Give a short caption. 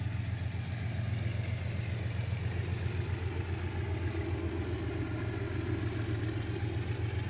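Diesel engine of a GE U20C locomotive running as it pulls a freight train toward and past, a steady low drone that grows louder as it nears.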